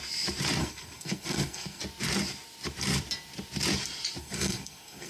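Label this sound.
can opener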